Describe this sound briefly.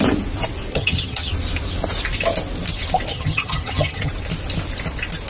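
Transmission and hydraulic oil glugging irregularly from a plastic jerrycan into the gearbox filler of an IMT tractor, with hens clucking nearby.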